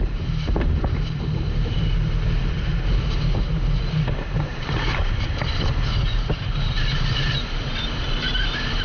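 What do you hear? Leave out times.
Speedboat running at speed over open sea.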